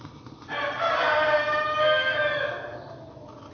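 A rooster crowing once, a single call of about two seconds that starts about half a second in and trails off.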